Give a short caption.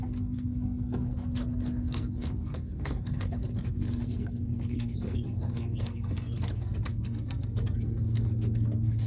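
A dog's claws clicking irregularly on wooden deck boards as it moves about searching, over a steady low hum.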